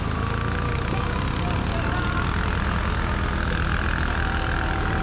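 CFMoto CForce 1000 quad's V-twin engine running steadily.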